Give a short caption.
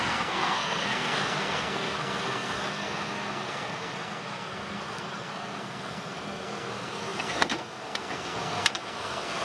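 Steady road traffic noise of passing cars.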